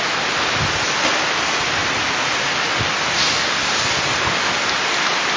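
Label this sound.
background noise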